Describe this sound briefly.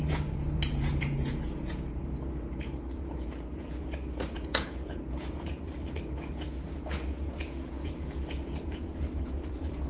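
Close-mic chewing: crisp bites and crunching of raw cucumber, with wet mouth clicks scattered throughout.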